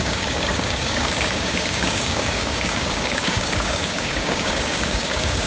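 Hot oil in an aluminium turkey-fryer pot bubbling and sizzling steadily around a whole turkey being lowered in, with a constant fine crackle.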